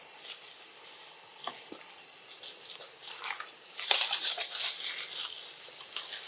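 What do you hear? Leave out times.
Dry leaf litter rustling and crinkling as macaques move over it, in scattered crackles.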